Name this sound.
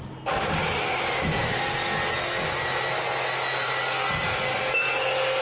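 power tool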